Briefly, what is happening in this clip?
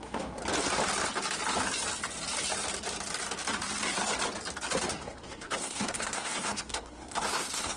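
Industrial rotary-shear shredder starting up.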